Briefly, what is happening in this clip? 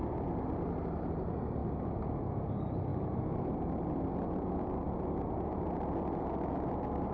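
Motor scooter riding through city traffic.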